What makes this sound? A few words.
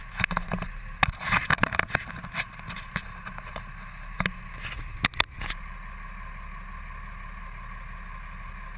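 truck engine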